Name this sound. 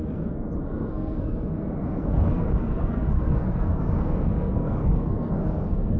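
wind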